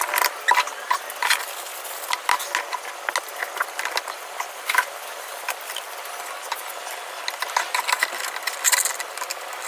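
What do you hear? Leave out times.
Irregular light clicks, taps and clinks of small metal shock-absorber parts being handled and set down, with a few sharper knocks now and then.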